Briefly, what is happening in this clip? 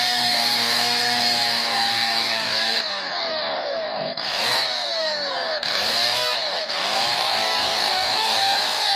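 Two-stroke chainsaw running at high revs, cutting into the trunk of a dead coconut tree.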